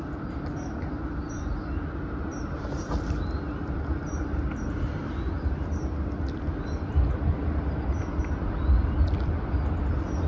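Class 170 Turbostar diesel multiple unit approaching the station, a low diesel rumble and steady hum slowly growing louder as it nears.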